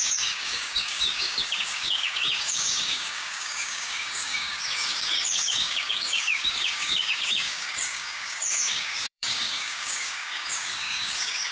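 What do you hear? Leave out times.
Many small birds chirping and trilling continuously over a steady hiss.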